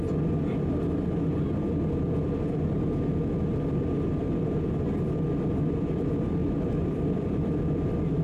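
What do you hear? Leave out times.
Steady in-flight cabin noise of an Airbus A320-216 during descent: the deep, even roar of its CFM56 engines and the airflow over the fuselage, with a faint steady whine above it.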